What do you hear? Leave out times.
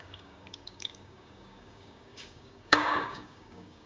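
Milk mixed from powdered milk and water poured from a glass jar into a pot of cooked rice, splashing in, with a few light clinks.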